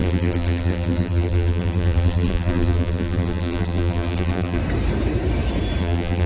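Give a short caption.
Freight cars of a manifest train rolling past, a steady rumble of steel wheels on the rails with clicking from the wheels over the track.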